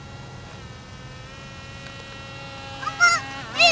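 Electric radio-controlled model airplane's motor and propeller whining in flight, a steady insect-like buzz that dips slightly in pitch about a second in. A voice calls out loudly near the end.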